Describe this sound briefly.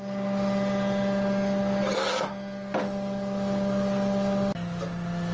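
Makita cordless driver running in long sustained runs as it drives screws into the wooden cabinet panels.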